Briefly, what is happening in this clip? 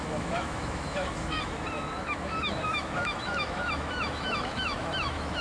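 Austin A40 Farina's engine running low as the car rolls slowly closer.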